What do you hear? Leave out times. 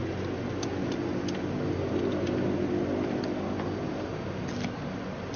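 An engine running steadily.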